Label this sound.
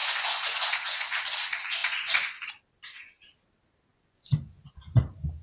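applause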